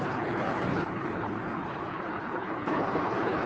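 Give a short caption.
Steady road and engine noise heard inside a car driving at speed on a highway.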